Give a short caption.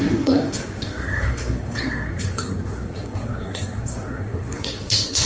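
Close-up eating sounds: chewing of crab and prawn.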